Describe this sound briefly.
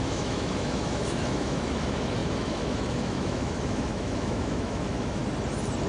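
Steady running noise of a truck at motorway speed heard inside the cab: engine drone mixed with tyre noise on a wet road.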